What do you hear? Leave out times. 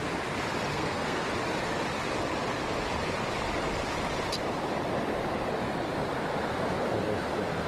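Fast, shallow river rapids rushing steadily over stones, loud and close.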